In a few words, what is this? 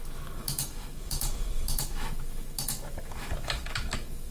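computer mouse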